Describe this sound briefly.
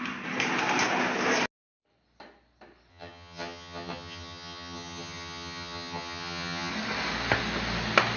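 Hammer blows on timber, a long run of sharp, irregular knocks.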